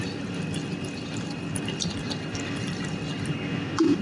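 Wire whisk beating gram-flour (besan) batter in a plastic bowl: faint wet squishing with a few light ticks, and a short louder knock near the end.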